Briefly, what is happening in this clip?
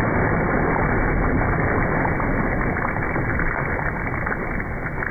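Pond water churning and splashing from a Belgian Malinois's dive and swim, fading steadily as the dog swims away.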